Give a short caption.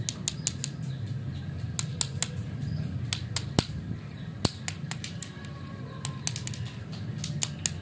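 Candy lollipops on sticks clicking and tapping against each other as they are handled and stacked: quick runs of sharp clicks with short pauses, over a steady low rumble.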